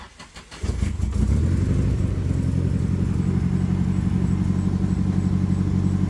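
Nissan SR20DET turbo four-cylinder engine in a 240SX cranking briefly, catching about a second in, then idling steadily.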